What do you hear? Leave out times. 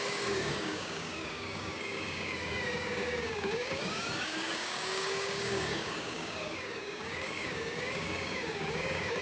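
Electric drill running continuously in a homemade mortising jig, its bit repeatedly plunged into and lifted out of the wood.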